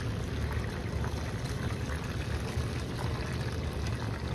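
Pumped water running steadily in a thin sheet over a Miller table, a flat fine-gold recovery table, with a steady low hum underneath.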